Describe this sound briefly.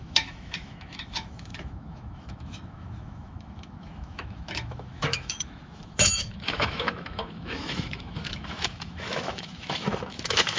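Scattered small metallic clicks and clinks with rustling, from tools and parts being handled.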